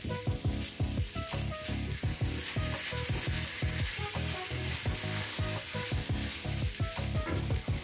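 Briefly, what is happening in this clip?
Rice, chicken and fish pieces sizzling as they fry in oil in a pan, the rice toasting before water is added. They are stirred now and then with a wooden spatula.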